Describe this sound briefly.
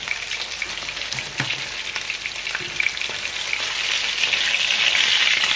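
Thick minced-meat cutlets frying in hot vegetable oil in a pan.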